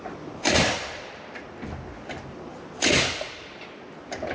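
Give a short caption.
Fascia board being fastened to the rafter ends of a wooden garage roof: a busy run of wooden knocks and taps.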